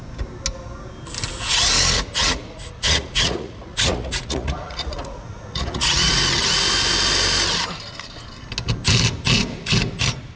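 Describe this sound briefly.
Milwaukee Fuel cordless drill driving screws into a sheet-metal sign panel and its bracket, in many short runs and stops.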